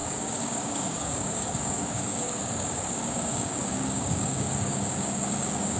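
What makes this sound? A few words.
insect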